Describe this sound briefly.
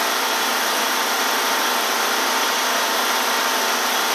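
Briggs & Stratton 21 hp riding-mower engine running at idle.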